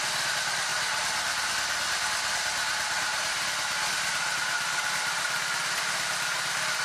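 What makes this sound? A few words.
motorcycle engine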